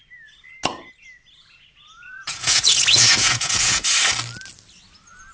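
Birds chirping, with a single sharp crack about half a second in. Then, a little under two and a half seconds in, comes a loud rushing whoosh lasting about two seconds, with a low pulsing underneath.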